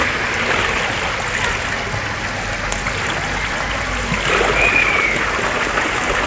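Steady rush of running water from a stream or cascade, a constant even noise. A short faint high call is heard about four and a half seconds in.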